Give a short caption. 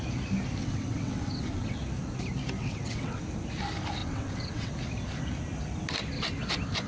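Scattered plastic clicks and knocks from PVC pipe fittings being handled and pushed together, with rustling of a plastic feed bag, over a steady outdoor background.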